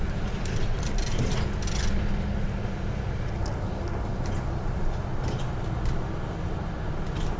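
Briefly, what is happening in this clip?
Cabin sound of a moving Transperth city bus heard from the front seat: a steady low engine and road rumble, with scattered small rattles and clicks from the interior fittings.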